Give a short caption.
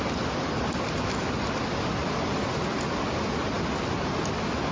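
Scattered, irregular sharp metallic clicks and clinks of tools and bolts as the front gear plate is unbolted and worked off a Caterpillar 3406E diesel engine block, over a steady low hiss.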